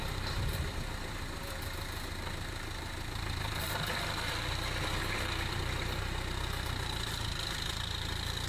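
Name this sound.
tractor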